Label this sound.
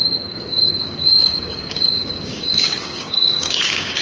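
chirping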